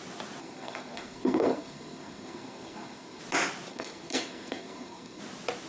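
Small plastic food cup and plastic spoon knocking against a plastic high-chair tray: a few knocks about one and a half seconds in, then a run of sharp clicks and taps, the loudest about three and a half seconds in.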